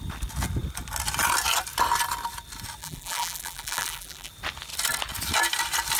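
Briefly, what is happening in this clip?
Steel shovel blade scraping and grating over a gravel road as it is pushed under a carcass and lifted, with many sharp clicks of small stones.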